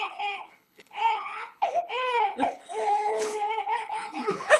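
A baby laughing and squealing in long, high-pitched bouts, with a brief pause about a second in.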